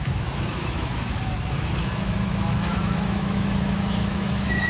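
Street traffic: a steady low rumble of engines, joined about two seconds in by one engine's steady hum.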